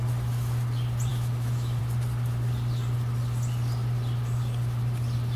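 A steady low hum runs throughout, with faint short high bird chirps scattered over it.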